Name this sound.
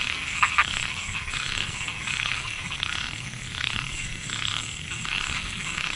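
frog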